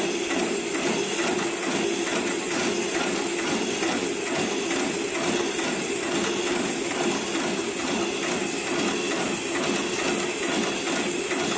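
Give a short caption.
733PLC/R programmable industrial rope-sewing machine running steadily, stitching the sewn eye into a thick climbing rope with a rapid, even needle rhythm over a constant high hiss.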